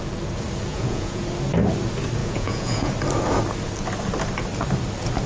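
A graphics card set down on a desk with one knock about two seconds in, followed by a few light clicks of handling.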